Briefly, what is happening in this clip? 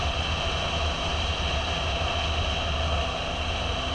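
Motorcycle engine pulling away, its revs rising.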